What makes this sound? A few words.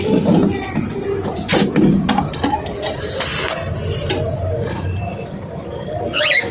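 parakeet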